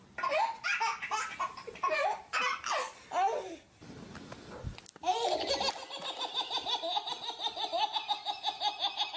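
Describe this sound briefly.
A baby's belly laughter in quick repeated bursts.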